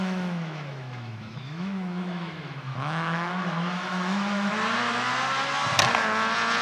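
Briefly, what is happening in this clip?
Rally car engine at high revs.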